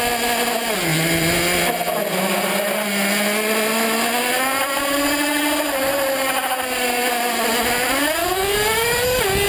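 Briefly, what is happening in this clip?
RC car's motor, heard from on board, revving up and down, its pitch rising and falling with speed over tyre and road noise.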